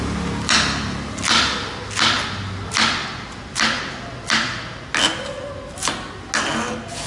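Chef's knife shredding cabbage on a plastic cutting board: sharp chops of the blade against the board, a little more than one a second. Near the end, the blade scrapes flat across the board.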